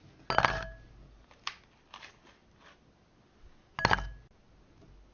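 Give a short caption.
The plastic wrapper of a roll of Dr. You Diget digestive biscuits crinkling and tearing open in a few separate bursts.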